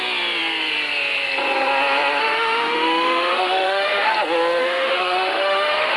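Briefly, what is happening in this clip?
Formula One car's engine heard from the onboard camera, running at high revs.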